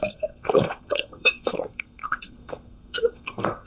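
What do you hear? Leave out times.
A person gulping down a non-carbonated milk soda from a glass.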